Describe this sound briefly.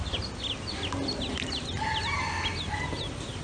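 Ducklings peeping softly and continuously in quick high chirps, with a few lower calls now and then.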